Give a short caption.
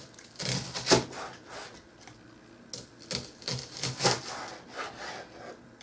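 Chef's knife slicing a peeled onion into rings on a plastic cutting board: a run of irregular cuts and taps of the blade on the board.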